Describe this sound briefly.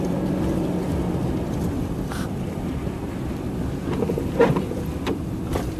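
Car running along a wet road, heard from inside the cabin.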